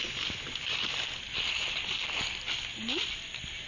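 Footsteps crackling and rustling through dry grass and fallen leaves, an uneven run of small crunches.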